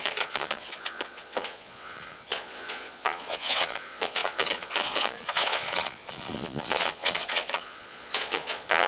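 Cordless drill driving screws through an aluminium mounting bracket into a steel roof, with rapid clicking and metallic clatter in spurts.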